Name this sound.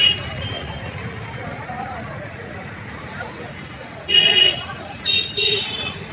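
street traffic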